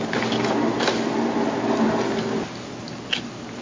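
Metal spoon digging and scraping through soft chocolate in a plastic tray: faint soft scrapes and a few light clicks, the sharpest one near the end, over a steady low background hum that drops a little past halfway.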